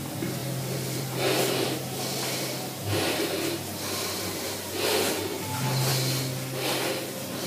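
A person breathing heavily, audible puffs of breath about once a second, over a faint low steady hum.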